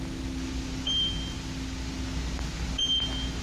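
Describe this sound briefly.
Highest strings of a concert harp plucked.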